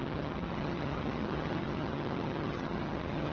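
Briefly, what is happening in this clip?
Boeing 777 twin-engine jet airliner on approach and landing.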